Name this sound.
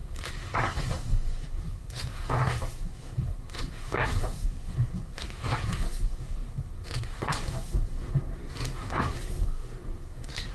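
book pages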